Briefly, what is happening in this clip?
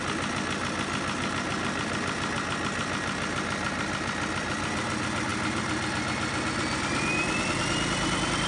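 Marinized, turbocharged 7.3 IDI V8 diesel running on a test stand. It idles.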